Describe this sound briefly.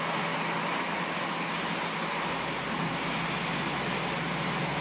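Aircraft tug towing an Airbus A340-300 by a towbar on its nose gear: a loud, steady mix of engine noise and a thin high whine.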